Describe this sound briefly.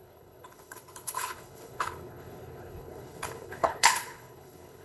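Scattered clinks and knocks of a knife and ceramic plate as canned Vienna sausages are cut into pieces, over a faint steady hum.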